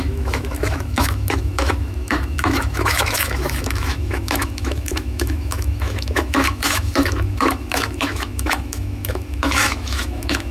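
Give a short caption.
Spoon stirring and scraping a thick paste of instant finger-millet porridge mix and water in a ceramic bowl, with many irregular sharp clinks and scrapes against the bowl.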